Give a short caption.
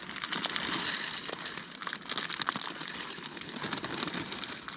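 A plastic bag of dry pasta crinkling as it is opened and handled.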